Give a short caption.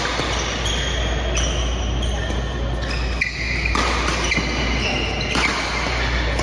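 Badminton rackets striking a shuttlecock in a doubles rally: sharp, irregularly spaced cracks, several in quick succession. Court shoes squeak against the court mat, over the din of a busy hall.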